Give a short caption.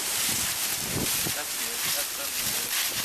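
Dry hay and straw rustling and crunching as a small child walks across it carrying an armful of hay, in a string of short, uneven crackles, with faint voices in the background.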